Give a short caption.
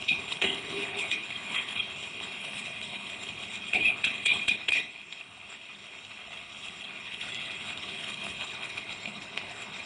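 Kadhi curry with pakoras bubbling in a pot over a high flame.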